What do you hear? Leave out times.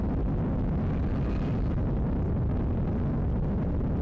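Airbus A319 jet engines at takeoff power with runway rumble during the takeoff roll, heard from inside the cabin over the wing: a steady loud noise, heavily distorted by an overloaded microphone.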